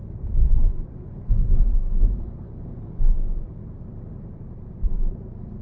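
Ford EcoSport cruising on a cement highway, heard from inside the car: a steady rumble of tyres and road, broken by several short, louder low thumps at uneven intervals.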